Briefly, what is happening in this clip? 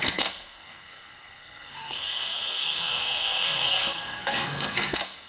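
ABB YuMi dual-arm robot work cell running.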